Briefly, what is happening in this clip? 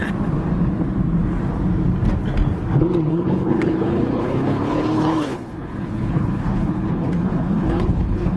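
Chevrolet Camaro SS's 6.2-litre V8 heard from inside the cabin, driven hard.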